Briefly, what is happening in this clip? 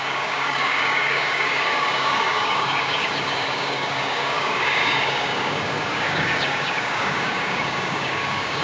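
Steady hum of a quadcopter drone's propellers, several held tones.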